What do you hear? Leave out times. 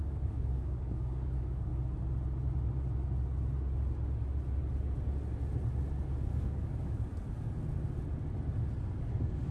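Steady low rumble of a car driving at highway speed, heard from inside the cabin: road and engine noise with no marked changes.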